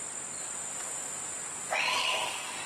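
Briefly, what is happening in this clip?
Steady high-pitched insect drone.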